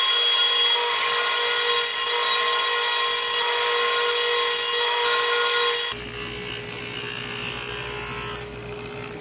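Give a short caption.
Table saw ripping thin mahogany strips: a steady motor tone under the hiss of the blade cutting.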